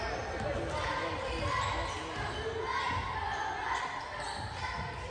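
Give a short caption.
Basketball dribbled and bouncing on a hardwood gym floor during play, under constant voices and shouts from spectators and players, in a reverberant gymnasium.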